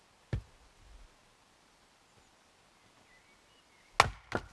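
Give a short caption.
Fiskars X25 splitting axe chopping firewood.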